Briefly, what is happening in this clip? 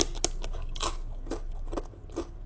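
A person chewing a crunchy toasted sesame rice cracker (bánh đa) with green mango and shrimp salad: irregular sharp crunches, coming in clusters with quieter chewing between.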